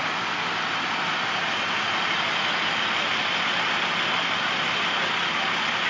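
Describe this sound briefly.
School buses driving past close by: a steady drone of engine and road noise.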